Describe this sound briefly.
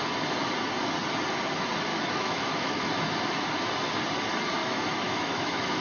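Steady hiss of two gas torches burning, heating the small end of a connecting rod so the gudgeon pin can be slid through it.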